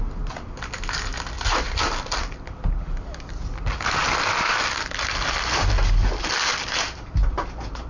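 Foil wrapper of a trading-card pack crinkling and tearing as it is opened, among light handling of the cards. The loudest crinkling comes about halfway through, and a shorter burst comes near the end.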